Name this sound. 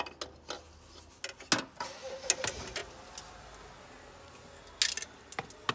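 car compressor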